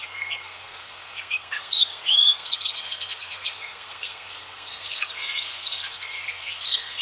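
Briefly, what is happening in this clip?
Songbirds singing throughout, with repeated chirps, rapid trills and short falling whistle notes.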